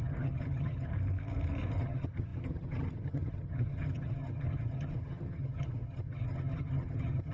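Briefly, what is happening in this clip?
Loud, steady low rumble of road vibration and wind picked up by a bicycle's seat-post-mounted GoPro Hero 2 as the bike rolls through city traffic, with car and taxi noise mixed in.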